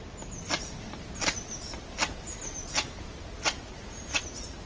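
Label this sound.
knife carving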